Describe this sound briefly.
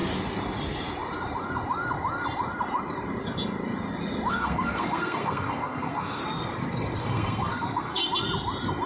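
A siren sounding in runs of fast, repeated rising-and-falling whoops that stop and start several times, over a steady low road-traffic rumble.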